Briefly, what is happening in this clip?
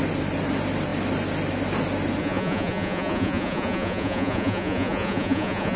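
Toilet-paper and kitchen-towel converting line running: steady machinery noise with a low hum.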